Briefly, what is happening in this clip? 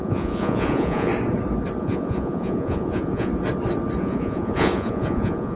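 Pencil scratching on paper in many short, quick strokes while sketching tree branches.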